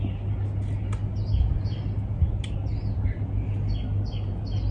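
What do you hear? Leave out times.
Small birds chirping outdoors.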